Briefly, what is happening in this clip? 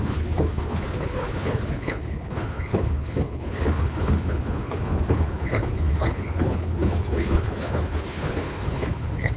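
Coal hopper cars rolling past at close range over an open-deck steel viaduct: wheels clacking over the joints of jointed rail, with a heavy rumble that swells and fades. Short high wheel squeals sound now and then.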